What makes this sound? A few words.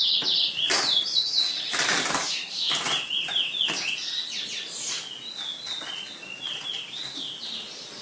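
seed finch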